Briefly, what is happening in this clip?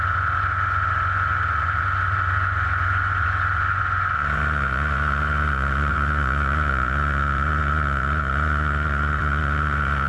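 Paramotor engine and propeller running steadily in powered flight: a constant high whine over a heavy low drone, with the engine note shifting slightly a few times.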